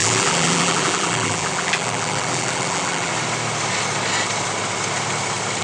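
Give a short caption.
4x4 engine revving up and down again and again as the vehicle works under load on a tow strap over rough off-road ground.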